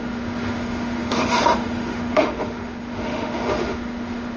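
Metal spoon stirring drained rice in a large aluminium pot: soft scraping and rustling, with one sharp clink of spoon against pot about halfway through. A steady low hum runs underneath.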